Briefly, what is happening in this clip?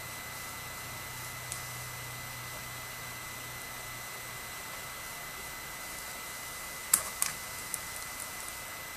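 Steady hiss with a constant thin high whine, the self-noise of a low-quality recording setup.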